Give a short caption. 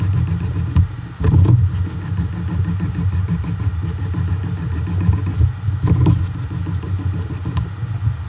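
A 600-grit sharpening stone on a KME guided sharpener rubbing back and forth along the steel edge of a folding knife blade. It makes a continuous rasping scrape with a few brief breaks between passes.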